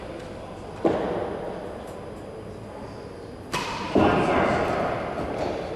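Real tennis ball struck and bouncing in an enclosed, echoing court: a knock about half a second in, then the louder crack of the serve being hit about three and a half seconds in, each ringing on in a long echo.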